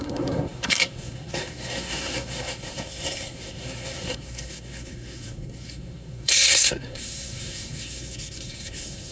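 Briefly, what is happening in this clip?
Dishes being handled: sharp knocks of a plate, frying pan and cutlery being set down.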